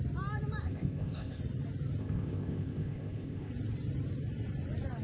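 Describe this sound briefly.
Street traffic.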